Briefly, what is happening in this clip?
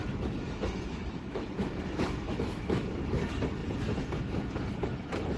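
Passenger coach wheels running over the track, a steady heavy rumble with rapid, irregular clacks, heard from the coach's open doorway.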